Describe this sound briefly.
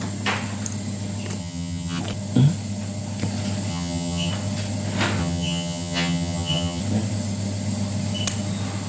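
Small clicks and taps of metal hand-removing levers and a clear plastic movement holder as the hands are pulled off a quartz watch movement.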